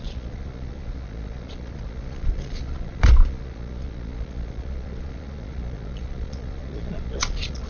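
Steady low rumble with one loud thump about three seconds in, then a few light knocks and a short hiss near the end.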